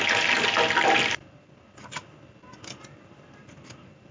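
Hot oil sizzling around fried chicken drumsticks as they are lifted out of the pan in a wire spider strainer. The sizzle cuts off abruptly about one and a half seconds in, leaving near silence with a couple of faint clicks.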